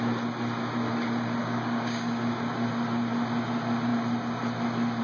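A steady low machine hum with a whir, unchanging throughout.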